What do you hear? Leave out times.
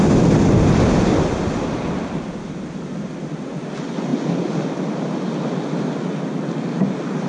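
Ocean surf washing onto a sandy beach.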